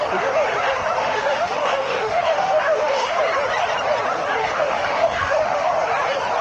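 A large pack of dogs barking and yelping together, many voices overlapping into a continuous chorus with no pause.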